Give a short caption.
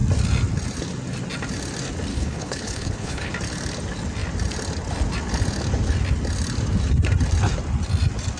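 Bicycle ridden over a smooth concrete floor: the tyres and drivetrain running with a stream of small ticks and rattles, and low rumbling that swells and fades several times.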